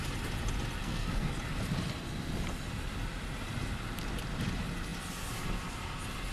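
Car driving on a gravel dirt road, heard from inside the cabin: a steady rumble of tyres on gravel and engine, with a few faint ticks.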